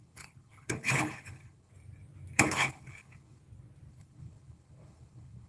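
Metal ladle knocking and scraping against a stainless steel pot of crab soup as it is stirred, two short clatters about a second and a half apart, over a low steady hum.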